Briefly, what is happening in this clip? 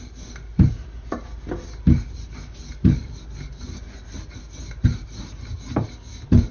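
Wooden rolling pin rolled back and forth over a thin sheet of stiff matri dough on a countertop.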